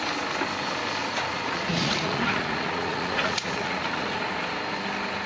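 Electric copper-cable stripping machine running steadily under load as a thick cable feeds through its rollers and blade, its motor and gearbox giving a continuous hum. The hum grows heavier about one and a half seconds in, and a single sharp click comes a little past the middle.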